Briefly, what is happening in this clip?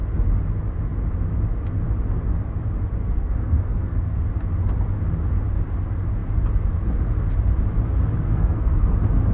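A car driving along: steady low road and engine rumble.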